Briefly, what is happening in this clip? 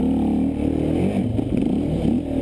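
Quad's engine revving up and down under constant throttle changes, heard from on board as it is ridden over a rough dirt track.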